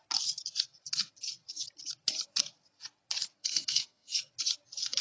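Tarot cards being shuffled by hand: a quick, irregular run of crisp papery clicks and flicks, about three or four a second.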